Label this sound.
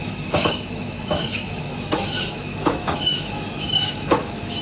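dishes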